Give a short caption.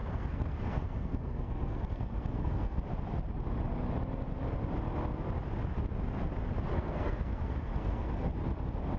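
Corvette V8 engine pulling hard and backing off over and over, its pitch rising and falling as the car accelerates and slows through an autocross course, under heavy wind buffeting on the microphone.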